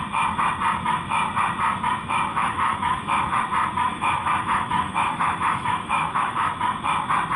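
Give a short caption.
Steam locomotive chuffing in a steady, even rhythm.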